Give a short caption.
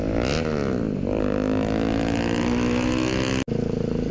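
Motorcycle engine running on the move.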